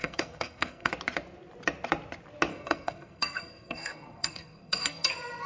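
Metal spoon clinking against a ceramic bowl while beating raw egg with minced pork and spring onion: rapid, uneven clinks with short pauses.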